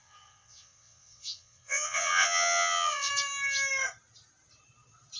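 Rooster crowing once, a single loud crow lasting about two seconds that starts about one and a half seconds in.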